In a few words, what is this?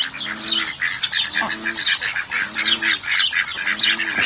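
duck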